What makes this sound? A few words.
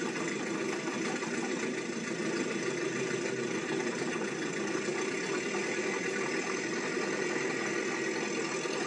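machine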